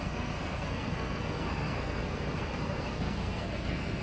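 Intercity bus's diesel engine idling steadily while the coach stands parked.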